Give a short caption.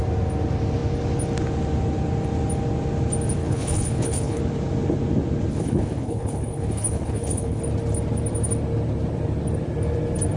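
Volvo Wrightbus Gemini double-decker bus under way, heard from inside on the upper deck.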